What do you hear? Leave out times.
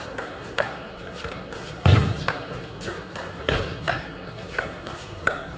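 A long table tennis rally.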